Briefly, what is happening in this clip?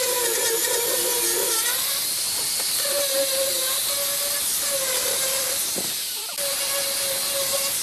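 Angle grinder with a sanding disc running and sanding curved pieces of wood: a steady motor whine over a loud hiss, the whine wavering in pitch as the disc presses into the wood.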